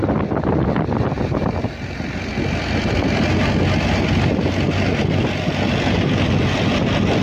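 Shaft-driven wheat thresher running as wheat is fed in: a loud, steady mechanical drone with a low hum under dense noise. The loudness dips briefly about one and a half seconds in, then holds steady.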